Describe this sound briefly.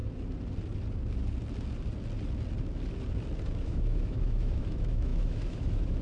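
Rain falling on a car's windshield and roof over a steady low rumble of the car driving on a wet road, heard from inside the cabin.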